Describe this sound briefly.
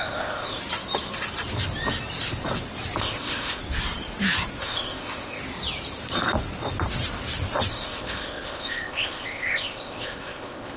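Small birds chirping again and again with short, falling calls. Under them are a few sharp knocks and clatters from kitchen work.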